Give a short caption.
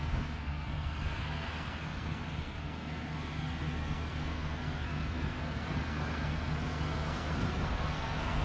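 New Holland tractor's diesel engine running steadily under load inside the cab while pulling a round baler.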